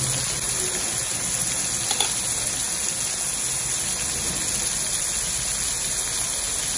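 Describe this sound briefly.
Masala-coated green mussels sizzling as they shallow-fry in oil in a kadai: a steady hiss of bubbling oil.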